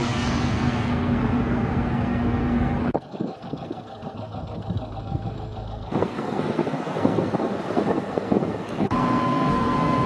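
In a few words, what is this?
construction machinery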